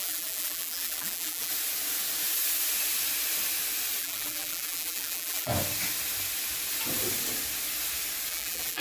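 Steaks and sausages sizzling in a frying pan: a steady hiss of hot fat, with a few light knocks about halfway through and a quick pair near the end.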